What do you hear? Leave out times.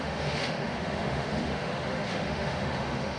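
A steady low rumble.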